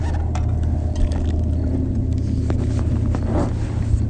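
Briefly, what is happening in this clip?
Spinning reel being cranked as a largemouth bass is reeled in and swung out of the water.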